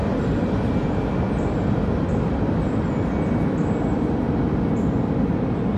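Steady low rumble of an empty coal train's freight cars rolling past on the rails, with faint short high chirps now and then.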